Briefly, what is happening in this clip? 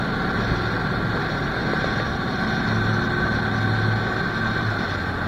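Parasail boat's engine running steadily under way: an even low drone with rushing water and wind noise over it.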